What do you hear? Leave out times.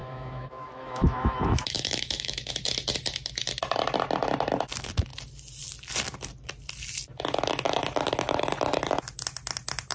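Fast, cut-up ASMR triggers: long fingernails tapping and scratching on a cardboard box, with crackling and scraping sounds in short bursts.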